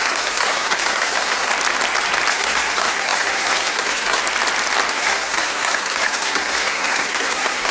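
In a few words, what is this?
audience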